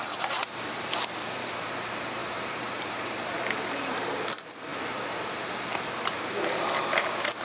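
Light metallic clinks and rattles of a BMW X3 engine's timing chain and its parts being handled and taken off by hand, a few separate clicks over a steady background hiss.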